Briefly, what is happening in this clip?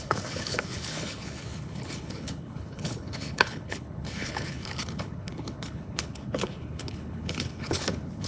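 A sheet of paper being folded and creased by hand: irregular rustling, rubbing and crinkling, with small clicks as folds are pressed flat.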